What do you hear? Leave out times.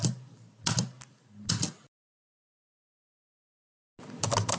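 Computer keyboard keys.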